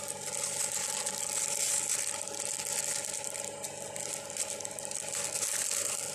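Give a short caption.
Outdoor refrigeration condensing unit running with a steady hum, under irregular crackling and rustling close to the microphone.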